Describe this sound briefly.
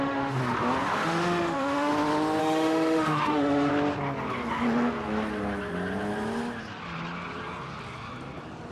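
Car drifting in clouds of tyre smoke.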